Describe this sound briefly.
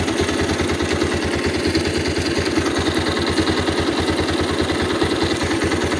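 Motorcycle engine idling steadily with an even low putter.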